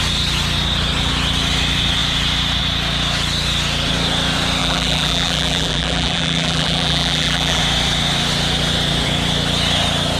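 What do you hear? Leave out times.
Pressure washer running steadily, with the hiss of its foam cannon spraying thick snow foam onto a truck.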